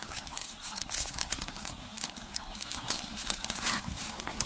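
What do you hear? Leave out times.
Open wood fire crackling, with many small sharp cracks over a low steady hiss.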